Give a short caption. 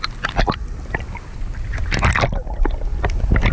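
Sound picked up by a camera held underwater: a muffled wash of moving water broken by irregular sharp clicks and knocks, some of them loud.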